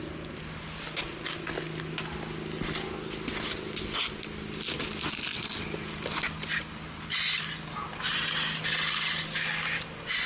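Small electric drive motors and plastic gearing of a Hunia 1567 RC wheel loader humming steadily as it moves, stopping near the end. Over it, gritty scraping and sharp clicks of dirt and gravel under its wheels and bucket.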